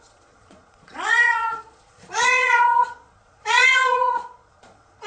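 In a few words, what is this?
cat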